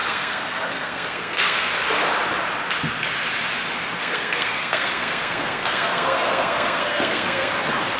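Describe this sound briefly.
Ice hockey play in a large indoor arena.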